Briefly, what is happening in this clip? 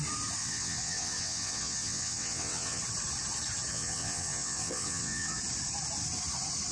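Steady, high-pitched chorus of crickets and other insects, even and unbroken.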